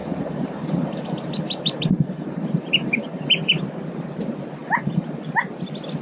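Mallard ducklings peeping at the nest in short high bursts of rapid notes, with two louder rising calls about four and a half and five and a half seconds in. A single low thump about two seconds in.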